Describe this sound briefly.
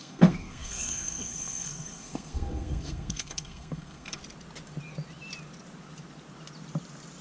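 Fishing rods and reels being handled and laid into an SUV's cargo area.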